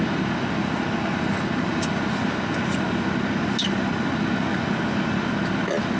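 Steady low hum of a running car heard from inside the cabin, with two short clicks about two seconds apart.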